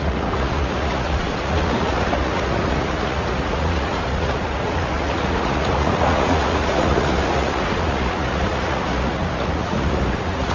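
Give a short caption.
Small sea waves washing against a rocky shore, a steady wash that swells now and then.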